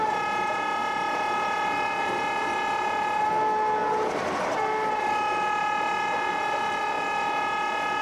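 Electric locomotive shrieking: a loud, steady high-pitched tone heard from the cab over the rumble of the train running at speed. The shriek starts abruptly, breaks for about half a second with a brief rush of noise near the middle, then carries on steadily.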